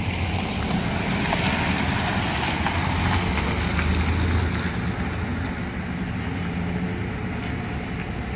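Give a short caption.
A motor vehicle driving past close by.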